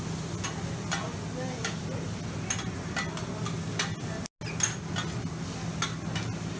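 Shrimp, onions and rice noodles sizzling on a steel flat-top Mongolian barbecue griddle while metal spatulas scrape and clack against the plate in quick, irregular strokes. The sound drops out for an instant a little past halfway.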